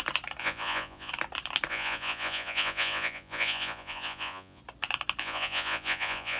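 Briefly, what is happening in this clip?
Fast continuous typing on a KBD67 Lite mechanical keyboard with lubed C3 Tangerine 67g linear switches, a polycarbonate plate, PE foam mod and PBT keycaps.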